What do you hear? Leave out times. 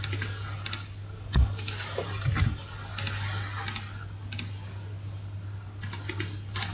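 Soft, irregular clicking and tapping of a computer keyboard and mouse over a steady low hum.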